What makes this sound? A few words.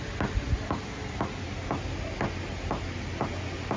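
metronome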